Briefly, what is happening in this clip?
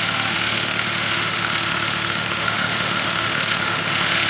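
Fordson Major tractor engine running steadily under load, pulling a plough.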